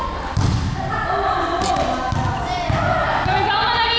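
A volleyball smacking against hands and the hard floor of a large sports hall: about five sharp, echoing hits, the loudest about half a second in. Children's voices can be heard alongside.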